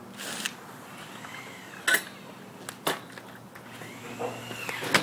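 A few separate sharp knocks and scrapes, about five over several seconds, as the rider gets off the mini dirt bike; no engine is running.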